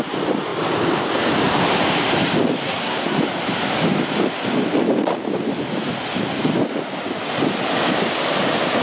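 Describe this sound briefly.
Rough sea surf breaking and churning against rocky shore ledges, a steady rushing wash of water, with strong wind buffeting the microphone.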